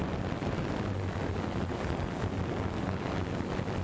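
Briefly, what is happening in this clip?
A drone's motors and propellers humming steadily, recorded by the camera riding on it, with their pitch shifting a little now and then as it flies, under constant wind rush on the microphone.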